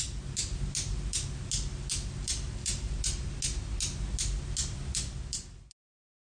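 Steel balls of a Newton's cradle clicking against each other in a steady rhythm, about two and a half clicks a second, over a low hum; it cuts off about five and a half seconds in.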